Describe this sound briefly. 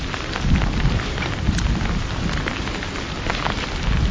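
Rain falling, with many sharp drop ticks close to the microphone over a steady hiss.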